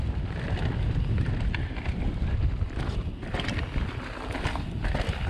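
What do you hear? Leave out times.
Wind buffeting the camera microphone with a steady low rumble while a Transition Spire mountain bike rolls fast down a dirt trail, tyres running over the ground and the bike giving scattered clicks and knocks over bumps.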